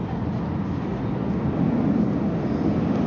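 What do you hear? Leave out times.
MTR M-Train electric multiple unit running into the station from the tunnel.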